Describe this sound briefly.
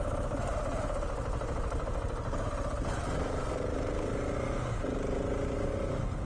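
KTM 690 Enduro R's single-cylinder engine being ridden on the road, its note rising and falling with the throttle and gear changes, with wind rushing over the microphone.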